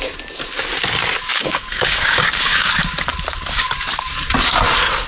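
Steel shovel scraping and scooping wet mortar, with several sharp knocks and taps as cement blocks are set into a wall.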